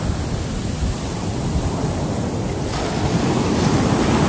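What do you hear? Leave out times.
Ocean surf washing up on the shore, the rush of water swelling and easing in three long surges.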